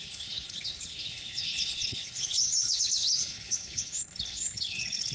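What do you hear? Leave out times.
Several songbirds singing and calling together in a spring chorus, with quick chirps and a few fast trills.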